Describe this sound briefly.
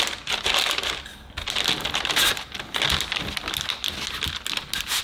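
A wooden rolling pin is pushed back and forth over butter cookie dough between sheets of parchment paper. The paper crinkles and rustles in repeated strokes.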